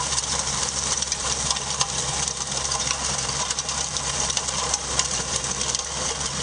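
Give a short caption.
Kubota B2420 compact tractor's three-cylinder diesel engine running steadily under load while its PTO-driven rotary tiller churns hard, dry soil and chops dry coconut fronds, a continuous dense rushing clatter over the engine's hum.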